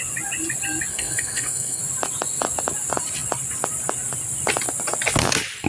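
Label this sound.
air rifle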